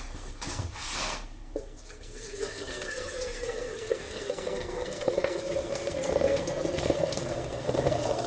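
Water running from a tap into a vessel to fill it for a pot of tea, a steady filling sound from about one and a half seconds in, after brief swishes.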